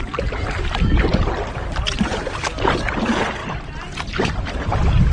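Kayak paddle strokes: the blades dip and splash in slow, shallow river water, one stroke after another.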